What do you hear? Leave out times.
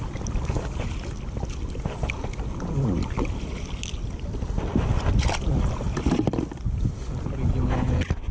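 Wind buffeting the microphone and water splashing against the side of an inflatable boat, with a few brief faint voices.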